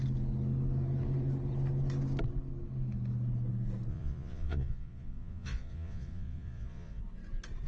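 Pro scooter wheels rolling on smooth concrete with a steady hum that shifts slightly in pitch as the speed changes. Several sharp clacks break it as the wheels drop onto and off ledges and run over joints.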